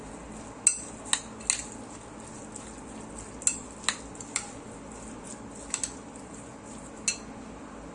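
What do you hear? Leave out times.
Metal spoon stirring a wet minced-meat and vegetable spring roll filling in a ceramic bowl, clinking against the bowl's side in irregular clicks, over a steady low hum.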